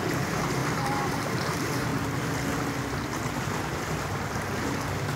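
Steady seaside ambience: wind buffeting the microphone over the wash of small waves against a rocky shore.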